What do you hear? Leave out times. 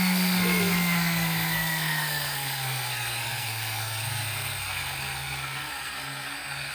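Electric finishing sander's motor running through a dimmer-type speed controller. It starts just after the opening and comes up to full speed.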